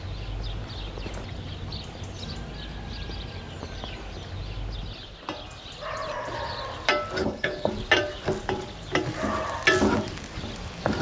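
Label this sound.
frying onions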